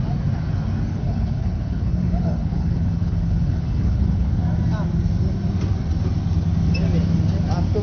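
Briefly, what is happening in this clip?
Busy street ambience: motorcycle and car engines running and passing, with people's voices in the background.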